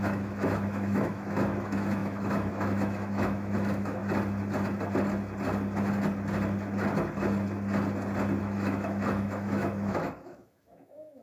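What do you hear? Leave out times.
Daewoo DWD-FT1013 front-loading washing machine turning its drum in the wash phase: a steady motor hum with wet laundry tumbling and many small knocks.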